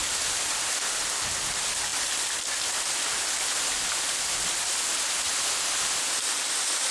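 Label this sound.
waterfall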